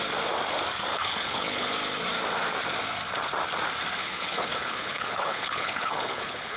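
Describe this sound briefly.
BMW F800GS parallel-twin engine running hard as the bike is ridden over a rough dirt trail, with frequent sharp knocks and rattles from the bumpy ground.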